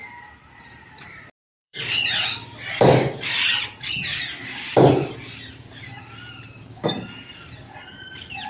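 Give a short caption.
Large chopping knife striking a wooden block as a chicken is cut into pieces.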